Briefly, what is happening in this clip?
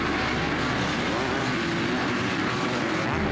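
A pack of motocross bikes at race pace, engines revving hard. The first stretch is lower and more rumbling.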